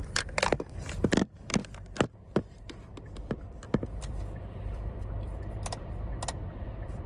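Steady low hum of a car heard from inside the cabin, with a run of sharp clicks and knocks in the first few seconds that then give way to the hum alone.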